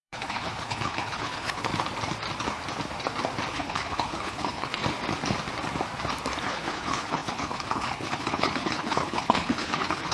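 Hooves of a group of Icelandic horses clip-clopping at a walk on a wet paved lane, a dense overlapping patter of hoof strikes that grows a little louder as the horses come closer. It starts abruptly just under half a second in.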